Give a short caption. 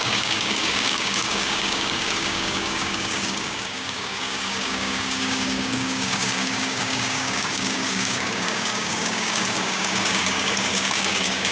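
Roco HOe model of an ÖBB 1099 electric locomotive running on model track: a steady whir of its small electric motor with wheel and rail noise.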